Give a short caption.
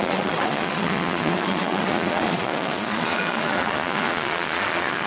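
Trams running past on street track, W class heritage trams and a modern articulated tram, with a steady rumble of wheels on the rails mixed with road traffic.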